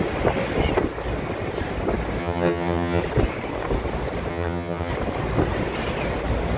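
Wind buffeting the microphone on a moving ferry's open deck, with irregular gusty thumps, over a steady low rush of the boat's passage through the water.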